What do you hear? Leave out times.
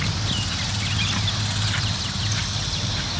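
Hoofbeats of a two-year-old Quarter Horse gelding loping on arena dirt.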